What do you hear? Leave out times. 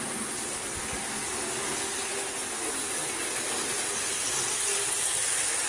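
Model trains running on a layout's track, a steady mechanical running noise.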